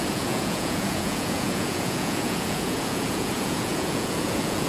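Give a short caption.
Mountain stream cascading as white water through a narrow limestone gorge: a steady, unbroken rush of water.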